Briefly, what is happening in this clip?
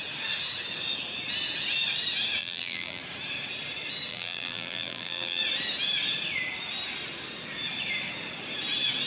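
Tropical forest ambience: a dense, high chorus of calling insects and birds.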